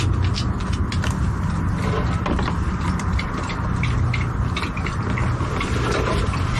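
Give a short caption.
Light clicks and knocks of plastic plant pots and a plastic watering can being handled and set down.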